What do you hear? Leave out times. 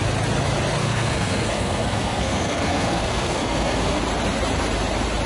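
Swollen, muddy river rushing steadily below the bridge, its flow raised by heavy rain upstream.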